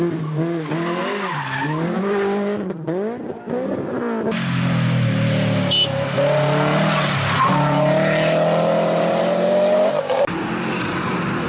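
Rally cars driven hard, one after another: the engines rev up and drop back sharply with the throttle and gear changes, with tyre noise as the cars slide. The sound changes abruptly twice as one car gives way to the next.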